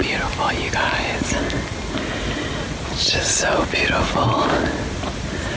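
A person whispering, faint, in two short stretches of whispered words: one at the start and another about halfway through.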